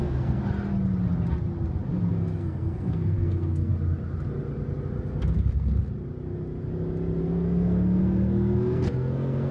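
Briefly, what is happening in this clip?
Mercedes SLS AMG's 6.2-litre V8 through an Akrapovič exhaust, heard from inside the cabin at track speed. The engine note climbs under acceleration and drops away for corners several times over.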